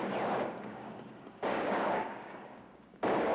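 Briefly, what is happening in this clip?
Movie gunfire.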